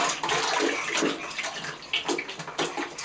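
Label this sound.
bathwater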